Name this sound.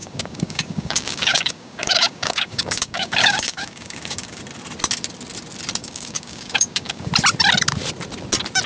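cordless drill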